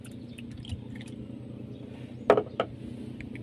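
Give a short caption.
A motor hums steadily and low. Several sharp clicks and knocks sound over it.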